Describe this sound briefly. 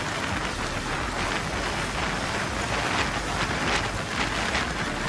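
Heavy wind rushing over the microphone of a motorcycle at highway speed, with the bike's engine running underneath as it speeds up to about 100 km/h.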